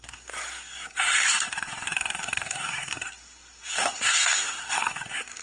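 A big cat growling in two bouts: a rough, pulsing growl of about three seconds, then a shorter broken one.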